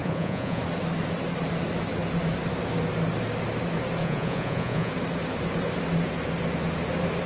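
Multipro Cut 120 inverter plasma cutter switched on and idling, its cooling fan giving a steady whir with a low hum.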